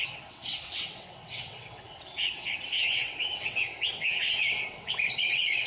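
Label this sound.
bulbul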